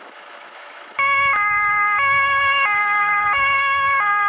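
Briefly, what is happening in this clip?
Two-tone sirens of Dutch emergency vehicles on an urgent run, alternating high and low notes.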